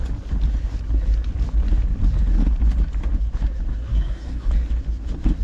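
Wind buffeting the microphone in a steady low rumble, with frequent short knocks and rattles from a mountain bike riding over rough trail.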